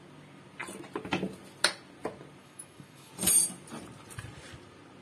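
Light clicks and knocks of kitchen items being handled, with one louder short clatter about three and a half seconds in.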